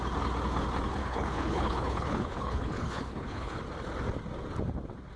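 Truck engine running steadily: a low, even hum under a noisy rush, easing off a little near the end.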